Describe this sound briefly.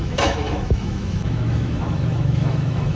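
Steel parts clinking and knocking as they are handled at a hydraulic press, a few sharp metallic knocks.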